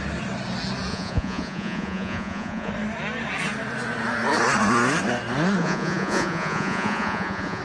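Motocross dirt bike engines revving and changing gear around the track. The pitch rises and falls, and the loudest rev comes about four and a half seconds in.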